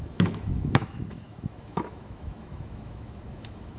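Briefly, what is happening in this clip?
A basketball bouncing on an asphalt court as it is dribbled.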